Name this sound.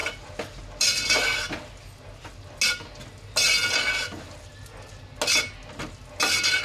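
pot and utensil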